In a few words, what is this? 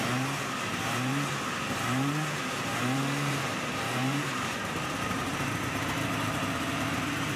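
snowmobile engine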